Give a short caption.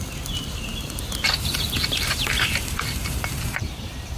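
Forest ambience: birds chirping and singing in short phrases now and then over a steady low background noise, with a few sharp clicks scattered through.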